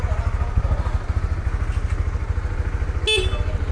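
Honda CB150X's single-cylinder engine idling steadily, a brand-new bike started cold and not yet warmed up. About three seconds in, its stock horn gives one short beep.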